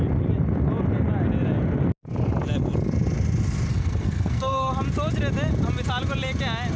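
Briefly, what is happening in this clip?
Steady, loud wind buffeting the phone's microphone while riding a motorcycle at speed, with the bike's running and road noise underneath.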